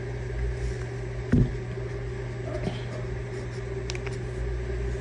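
A smartphone being handled and set down: one sharp knock about one and a half seconds in and a few faint taps, over a steady low hum.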